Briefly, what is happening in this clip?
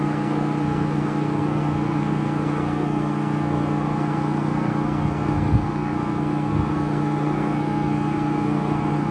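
Electric water pump motor running with a steady hum as it pumps water up into the drum tanks, which are still filling.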